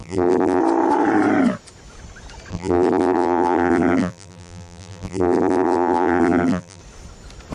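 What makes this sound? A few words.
animal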